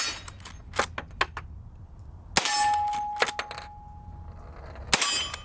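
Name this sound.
rifle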